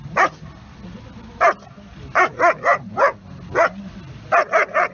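German Shepherd puppy barking: about eleven short, high-pitched barks, some single and some in quick runs of three or four.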